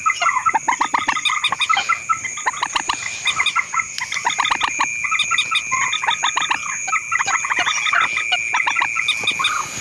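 Common moorhen calls, played as a lure: rapid runs of short clucking notes repeating over and over, with a steady high whine beneath.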